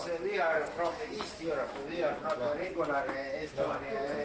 wrong and right tourists, Luhikajalg, Tallinnn
21 April 2011, 14:43